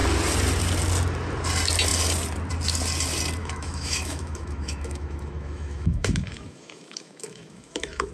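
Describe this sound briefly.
Dried mulberries pouring and rustling into a pot of water and being pressed down by hand, over a low steady rumble.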